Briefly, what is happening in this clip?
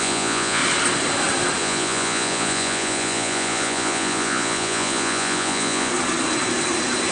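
Wood-plastic composite fence panel extrusion line running: a steady machine drone with a constant high-pitched whine over it.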